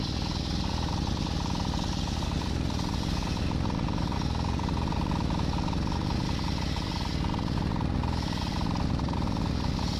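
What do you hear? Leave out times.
Large circular saw blade, belt-driven by a stationary engine, ripping a coconut palm log lengthwise, with the engine running steadily under the cut.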